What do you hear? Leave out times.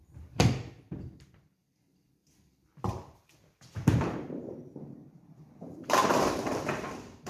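Nine-pin bowling: a couple of sharp knocks.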